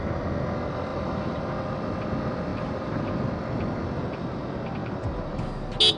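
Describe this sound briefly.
Yamaha R15M's 155 cc single-cylinder engine running steadily, with wind noise.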